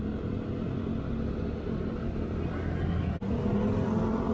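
Motorcycle engine running steadily on the move. A brief dropout comes about three seconds in, after which the engine note sits a little higher and louder.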